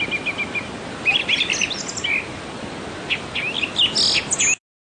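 Small birds singing: a rapid trill of short, evenly spaced high notes, then varied chirps and whistles. The sound cuts off to silence near the end.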